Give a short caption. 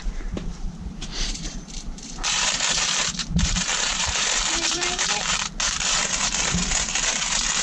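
Hand-cranked coffee grinder grinding coffee beans.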